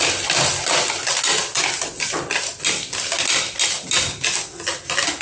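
Wire whisk beating a thick custard in a stainless steel pan, its wires clicking and scraping against the pan about two or three times a second, as lumps are whisked out of the thickening cream.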